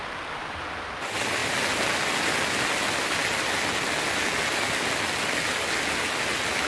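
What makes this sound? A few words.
rain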